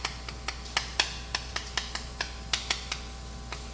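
Chalk clicking and tapping against a blackboard during handwriting: a string of light, irregular ticks, about four or five a second.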